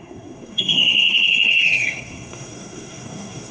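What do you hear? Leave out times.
White-throated kingfisher calling.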